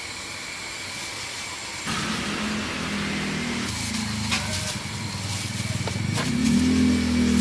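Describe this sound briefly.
Street traffic with a vehicle engine passing close by.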